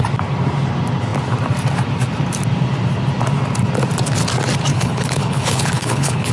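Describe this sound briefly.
Clear plastic binder sleeves crinkling and rustling as the pages of a ring binder are turned by hand, with many small clicks and taps.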